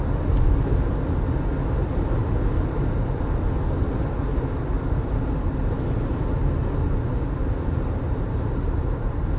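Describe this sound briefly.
Car driving on a road: a steady low engine hum and tyre rumble.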